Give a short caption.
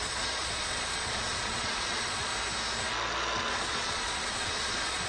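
Angle grinder with a flap disc grinding the thread off a steel M8 bolt.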